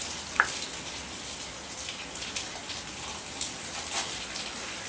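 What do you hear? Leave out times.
Scattered light clicks and rustles of gloved hands handling a Veterok-8 outboard's flywheel and starter cord, over a low hiss.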